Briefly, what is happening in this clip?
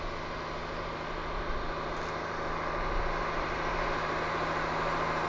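A bus engine running at a steady note and growing steadily louder as the bus draws near.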